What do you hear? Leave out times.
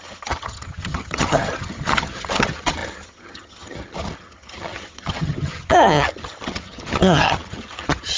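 Footsteps crunching and brushing through dead branches and forest-floor debris, with irregular snaps and rustles of twigs against the body.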